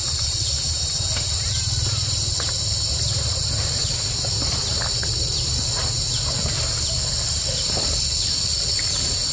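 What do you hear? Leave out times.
Steady, unbroken chorus of insects such as crickets, high-pitched, over a low steady rumble, with a few faint ticks.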